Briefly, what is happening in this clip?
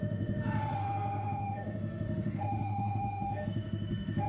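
Railway level-crossing warning alarm sounding its repeating two-tone signal, a high tone and a lower tone alternating steadily, over a continuous low rumble.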